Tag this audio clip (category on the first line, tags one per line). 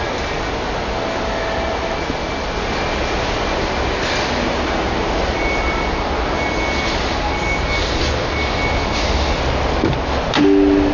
Soundscapes > Urban
car
carpark
parking